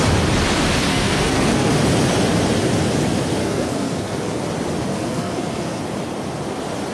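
Ocean surf breaking over coastal rocks: a steady rushing wash of foaming seawater that slowly fades.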